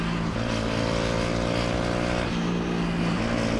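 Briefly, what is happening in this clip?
Honda Monkey's single-cylinder four-stroke engine, bored up to 75cc with a Kitaco kit, running through a Takegawa Z muffler while riding. The engine note rises and drops back several times.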